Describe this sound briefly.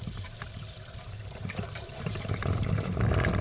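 Water rushing and splashing along the twin hulls of a Prindle 16 catamaran under sail, with wind rumbling on the microphone.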